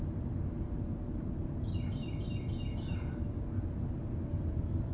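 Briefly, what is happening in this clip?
Backyard ambience: a steady low rumble of distant traffic under a constant high insect drone.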